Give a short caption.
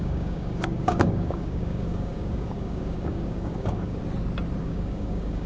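A steady low engine hum, with scattered sharp clicks and knocks.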